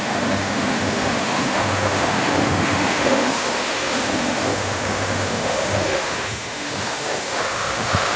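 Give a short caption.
Pressure washer running steadily, its high-pressure water jet hissing as it sprays over a lawn tractor's engine.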